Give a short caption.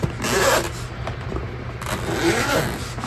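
Zipper on a hard-shell storage case being pulled open around its edge, a rasping sound in several strokes.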